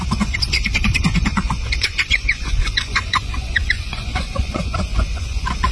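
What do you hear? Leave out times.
Young macaque squealing.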